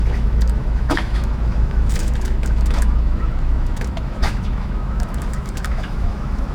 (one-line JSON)
{"title": "marina, Novigrad - squeaking sailing boat, ropes", "date": "2014-08-25 18:33:00", "description": "marina ambience, quiet afternoon, soft waves, wooden sailing boat, voices ...", "latitude": "45.32", "longitude": "13.56", "altitude": "18", "timezone": "Europe/Zagreb"}